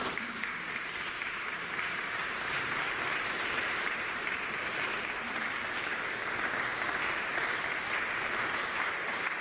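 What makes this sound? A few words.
applause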